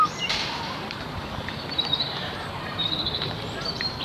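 Birds chirping, with short high chirps and a quick trill, over steady outdoor background noise. A short, sharp louder sound comes just after the start.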